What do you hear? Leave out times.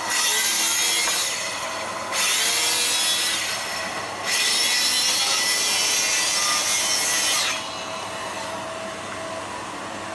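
Light handling knocks.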